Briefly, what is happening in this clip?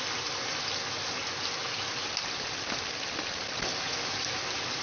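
Sliced tomato, zucchini and Malabar spinach sizzling in oil in a frying pan.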